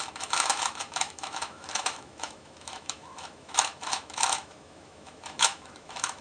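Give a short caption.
A 3x3 Rubik's Cube being turned very fast by hand: its plastic layers click and clack in rapid flurries, with short pauses between runs of turns.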